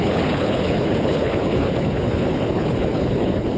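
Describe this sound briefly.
Off-road race truck's engine running hard under full throttle over loud wind and dirt-road noise.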